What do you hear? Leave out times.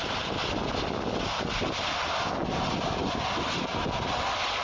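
Boeing 737-300's CFM56 jet engines on the landing rollout: a steady loud roar with a thin high whine that slowly falls in pitch as the airliner rolls past on the runway.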